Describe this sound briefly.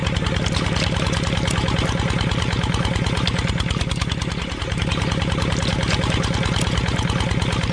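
Miniature model engine running steadily with a rapid, even chugging as it drives a small water pump.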